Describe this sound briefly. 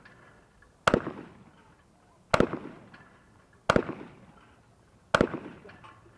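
Shotgun firing seven shots, each a sharp crack with a short echoing tail.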